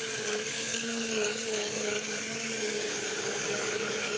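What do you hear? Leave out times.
Ice cubes clicking and clattering as they are twisted out of a plastic tray and dropped into a glass jug.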